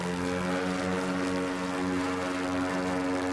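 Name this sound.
blimp engine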